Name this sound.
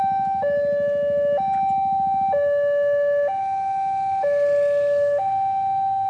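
level crossing alarm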